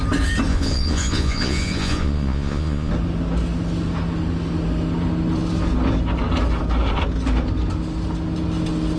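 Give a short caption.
Excavator's diesel engine running steadily from inside the cab while the hydraulics work the boom and bucket digging and dumping dirt.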